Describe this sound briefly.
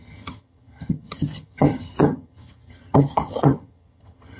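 Turned black locust bowls knocking and clattering as they are handled, turned over and set down on a bench.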